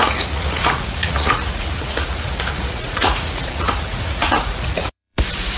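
Irregular light clicks and ticks over a low steady hum, broken by a moment of dead silence near the end.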